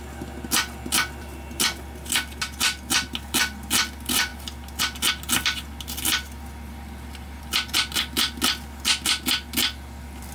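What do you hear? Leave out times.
Kitchen knife slicing an onion on a wooden cutting board.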